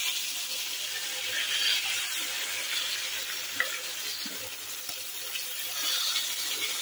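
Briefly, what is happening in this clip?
Ribeye steak searing in a frying pan of butter and beef-fat drippings, sizzling steadily, with a couple of sharp clicks of metal tongs against the pan.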